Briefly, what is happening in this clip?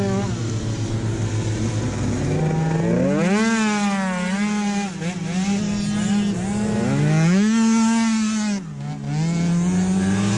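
Several tuned 50 cc two-stroke scooter engines racing, revving high. Their overlapping notes rise and fall in pitch as they accelerate and ease off.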